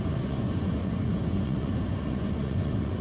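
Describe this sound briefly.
Steady low rumble of background noise inside a parked car's cabin, with no distinct events.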